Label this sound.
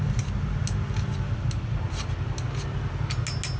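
scissors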